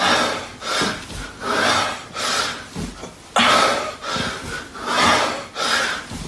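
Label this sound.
breathing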